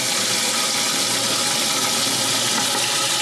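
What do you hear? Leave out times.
Tap water running hard through a hose coupling into a plastic water tank, a loud steady rush with a ringing hollow tone from the filling container.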